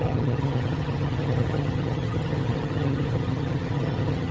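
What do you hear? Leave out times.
Steady low machine hum, unbroken throughout, with a fainter steady tone above it.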